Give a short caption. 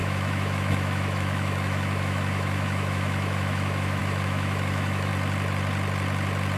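Steady low truck-engine idling drone.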